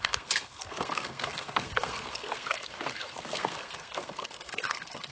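Shallow water splashing and sloshing as a person wades and works their hands through it, with a faint, irregular patter of small splashes and clicks.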